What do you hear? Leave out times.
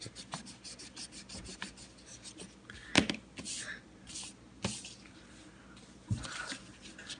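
Pencil writing on a paper worksheet.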